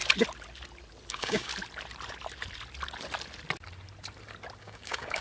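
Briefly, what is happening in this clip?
Splashing and sloshing in shallow muddy water as hands grope through the mud and catfish flop about, in irregular bursts.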